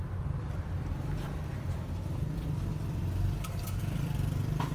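Steady low engine rumble from vehicles running nearby, with a few faint clicks.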